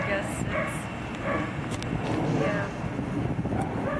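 A dog barking several times in short bursts, over a steady low background rumble.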